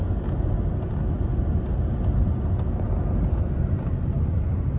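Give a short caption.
Steady low rumble of a moving car heard from inside the cabin: engine and road noise at a constant cruising pace.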